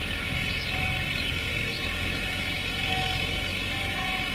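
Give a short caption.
A CFR 060-DA (LDE2100) diesel-electric locomotive runs steadily as it approaches slowly, its Sulzer diesel engine giving a low rumble under a steady whine. Small birds chirp now and then.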